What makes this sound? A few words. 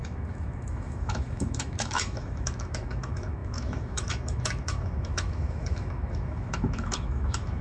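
lug bolts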